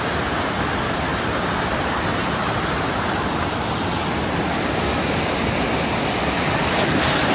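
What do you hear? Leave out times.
Mountain stream rushing and splashing over boulders in small rapids, a steady, even rush of water.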